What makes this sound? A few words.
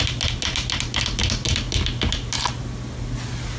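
fingernail tapping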